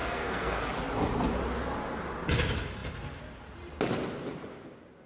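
Fireworks bursting: two sharp bangs about a second and a half apart, near the middle.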